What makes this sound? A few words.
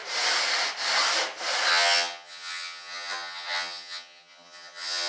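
sanding block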